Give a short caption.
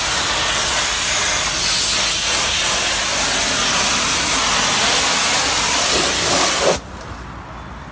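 DOFF superheated steam cleaner's lance jetting steam against brickwork: a loud, steady hiss.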